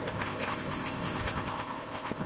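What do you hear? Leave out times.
After a steady rumble.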